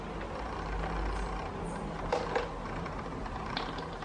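Hands working a fan's plastic control-panel housing and speed knob into place: a few light plastic clicks and knocks, the sharpest a little over two seconds in, over a steady low background rumble.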